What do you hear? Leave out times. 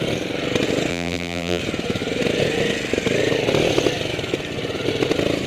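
Trials motorcycle engines running at low speed on rough ground, rising and falling with the throttle. A few sharp knocks come through.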